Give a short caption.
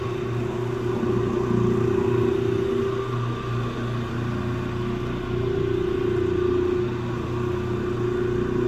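Electric rotary floor machine running with its pad scrubbing carpet: a steady motor hum that wavers slightly in pitch and loudness as the machine is swung across the pile.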